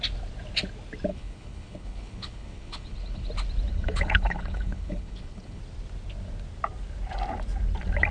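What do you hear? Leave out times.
Canoe paddle strokes in calm water: water swirling and trickling off the blade, with small splashes and clicks.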